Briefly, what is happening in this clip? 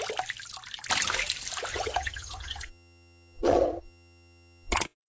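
Splashing and sloshing water around a small plastic toy truck that has just plunged into a shallow stream, dying away.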